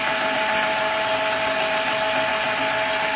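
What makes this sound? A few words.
metal lathe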